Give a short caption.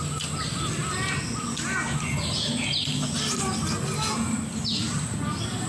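Birds chirping and calling, with scattered sharp clicks and smacks from eating.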